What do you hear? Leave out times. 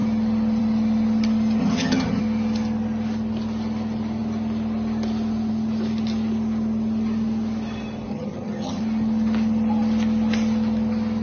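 A steady machine hum with a low, even pitch.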